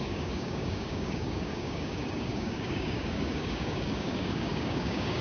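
Swollen, muddy river in flood rushing over a weir and churning downstream: a loud, steady rush of water that starts abruptly.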